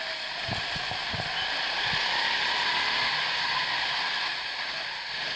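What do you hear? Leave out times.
Go-kart running at speed, heard from on board: its motor pitch rises and falls as it slows for the bends and speeds up again, over a steady rattling, mechanical noise with a few knocks from the chassis.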